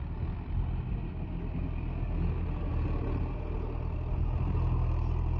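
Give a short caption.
Mahindra 415 DI tractor's four-cylinder diesel engine running steadily as it pulls a spring-tine cultivator through the soil, growing louder as it comes closer.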